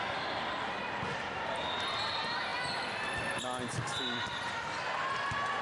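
Reverberant babble of many voices in a large sports hall, with scattered thuds of balls hitting the hard floor and one sharper thump about four seconds in.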